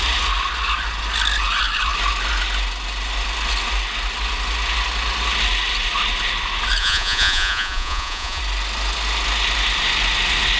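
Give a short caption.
Racing kart engine running hard at speed, heard from on board the kart, its note drifting up and down through the corners. Wind rush on the microphone runs under it throughout.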